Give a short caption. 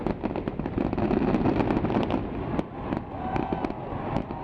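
Many fireworks going off at once: a dense, continuous crackle of rapid cracks and bangs, with a few short whistles.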